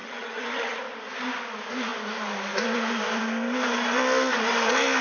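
Peugeot 306 Maxi rally car approaching at speed, its engine growing steadily louder, with a note that rises and falls with the throttle. A short drop in pitch comes just before it arrives.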